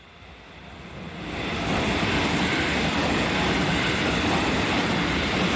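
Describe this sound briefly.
A 313 series electric multiple-unit train passing close by.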